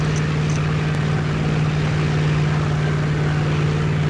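A motorboat engine running steadily: a constant low drone with a fine, rapid pulse.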